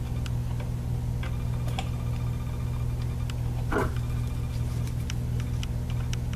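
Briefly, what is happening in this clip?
Small clicks and taps of a hand tool working among the wiring of a metal power-supply chassis, over a steady low electrical hum.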